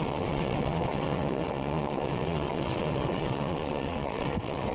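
Passenger coaches of an arriving Pakistan Railways express train rolling past a platform. The wheels click irregularly over rail joints above a steady rumble.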